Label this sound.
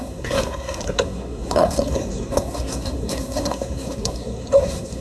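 food preparation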